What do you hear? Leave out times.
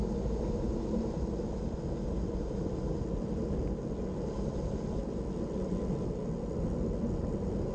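Steady low rush of wind buffeting the microphone of a bicycle-mounted camera during a fast road-bike descent.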